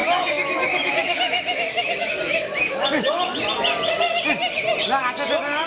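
Contest songbirds, among them a caged greater green leafbird (cucak hijau), singing together in a dense, unbroken chorus of chirps, trills and whistles, with men's voices shouting over it.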